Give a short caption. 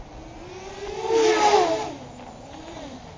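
Small FPV racing quadcopter's motors and propellers whining as it speeds past.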